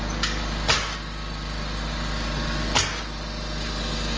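An air compressor running steadily with a low hum, and a pneumatic nail gun firing sharp clacks into a wooden floor joist, two loud shots about two seconds apart and two fainter clicks.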